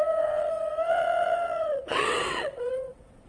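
A woman crying aloud: a long, high, wavering wail that breaks off about two seconds in with a noisy breath, then one short whimper before she falls quiet.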